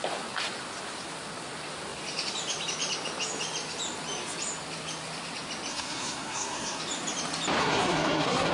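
Small birds chirping repeatedly in the creekside bush, with two sharp clicks near the start. About seven and a half seconds in, a much louder rushing noise starts abruptly and carries on.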